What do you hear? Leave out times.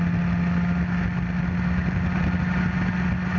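Comer 50cc two-stroke kart engine running hard at a steady pitch.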